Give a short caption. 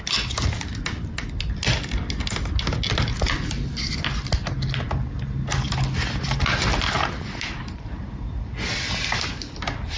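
Irregular small clicks and scrapes of a plastic pry tool and fingertips working at a stuck speaker cable connector on a laptop motherboard.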